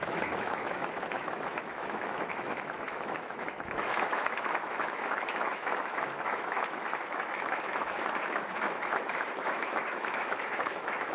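Audience applauding: dense, steady clapping from many people that starts suddenly and grows louder about three and a half seconds in.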